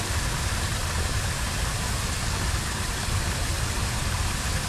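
Steady rushing of water through a spillway, with gusty wind rumbling unevenly on the microphone underneath.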